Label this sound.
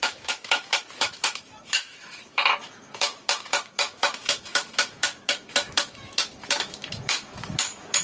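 hammer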